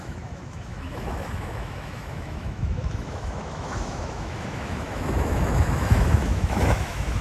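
Sea waves breaking and washing up the shore, with wind rumbling on the microphone; the surf swells louder a little past halfway through.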